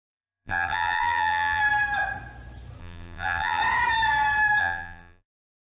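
Rooster crowing twice, two long cock-a-doodle-doo calls starting about half a second in, over a steady background hiss.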